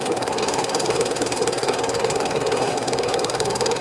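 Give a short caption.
Cine film projector running steadily: a constant motor hum with the rapid mechanical chatter of the film transport.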